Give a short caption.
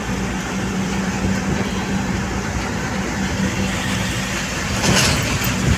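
Ashok Leyland tipper truck's diesel engine and road noise, heard from inside the cab while cruising at steady speed: a constant low drone with a steady hum, broken by four short sharp knocks spread through.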